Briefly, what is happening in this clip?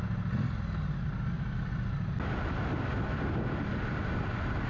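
Motorcycle engine running steadily.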